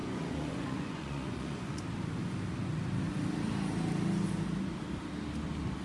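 Steady low background rumble that swells slightly in the middle, with one faint click about one and a half seconds in.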